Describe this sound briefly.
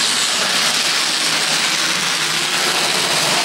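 N-scale model train running on its track: a steady whirring hiss from its small electric motor and wheels.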